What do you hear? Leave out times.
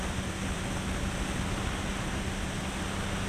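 Irvine 53 two-stroke glow engine of a Hangar 9 Pulse XT 40 model plane running at a steady pitch in flight, heard from the wing with heavy wind rush over the microphone.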